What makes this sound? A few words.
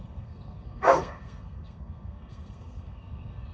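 dog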